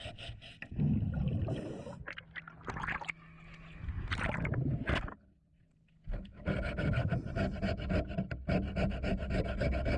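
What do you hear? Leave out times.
Scrub pad rasping against a power boat's fouled hull underwater in rapid back-and-forth strokes, loud and gritty, as the growth is scoured off.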